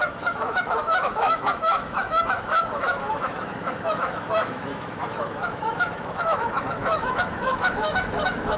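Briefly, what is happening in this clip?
Canada geese honking.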